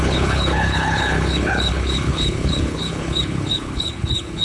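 A duckling on a fishing line as live bait, peeping: a high, short peep repeated about three times a second, starting about half a second in. A low rustling noise lies under it in the first half.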